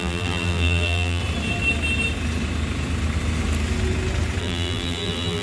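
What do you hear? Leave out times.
New Holland 3600 tractor's diesel engine, fitted with a 3630 engine, idling steadily with an even low rumble.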